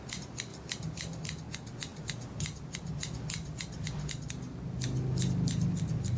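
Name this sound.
scissors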